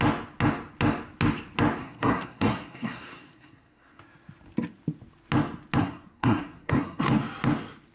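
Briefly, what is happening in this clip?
Butt of a screwdriver handle tapping repeatedly, knocking the last piece of peel-and-stick metal tile into a tight corner.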